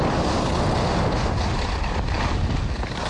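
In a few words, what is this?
skiing wind noise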